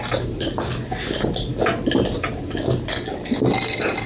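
Soft chewing, sipping and small clicks of two people eating and drinking at a table. Near the end there is one sudden loud knock.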